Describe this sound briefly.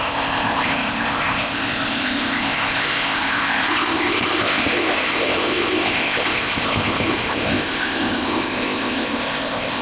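Model trains running on a layout: a steady mechanical running sound of small electric motors and wheels on track, with a low humming note that comes and goes. Among them is a model Class 47 diesel hauling an express.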